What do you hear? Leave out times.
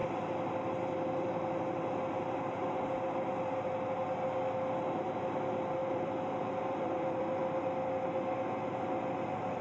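Inside a moving city bus: steady engine and road noise with a constant whining hum, unchanging throughout.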